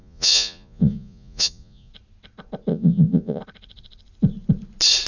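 Looped beatbox-style vocal percussion played back from the LoopTree looper app, chopped into rapid stuttering repeats by its beat repeat and run through a filter. Near the end the full loops come back in.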